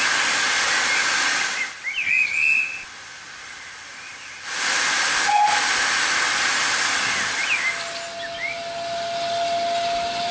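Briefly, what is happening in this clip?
Steam locomotive letting off steam.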